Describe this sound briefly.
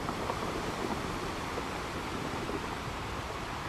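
Ocean waves breaking on a rocky beach.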